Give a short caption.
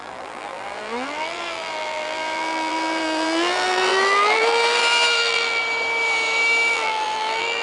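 70 mm electric ducted fan of a foam-board RC jet whining in flight, its pitch rising and falling with the throttle.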